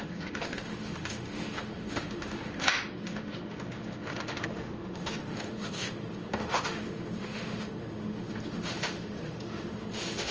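Crinkling, tearing and clicking of plastic food packaging and takeout containers being handled and opened, in short scattered bursts over a steady low hum.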